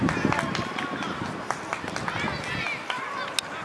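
High-pitched children's voices calling and shouting across an outdoor football pitch, with a few sharp knocks scattered through.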